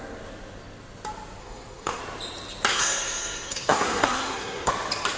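Badminton rackets striking a shuttlecock in a doubles rally: after a quiet start, sharp hits about a second apart, with a few short squeaks of shoes on the court mat.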